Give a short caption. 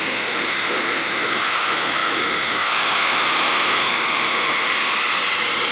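Blow dryer running steadily, a loud even rush of air, blowing on a wet kitten's fur to dry it after a bath.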